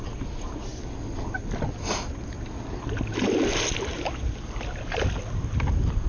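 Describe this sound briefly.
A big hooked bass thrashing and splashing at the surface beside a kayak.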